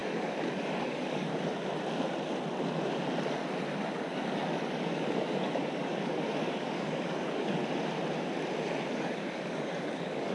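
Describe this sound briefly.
Fast river water rushing over a rocky riffle: a steady, even rush of whitewater.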